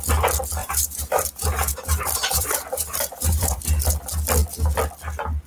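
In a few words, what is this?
body movement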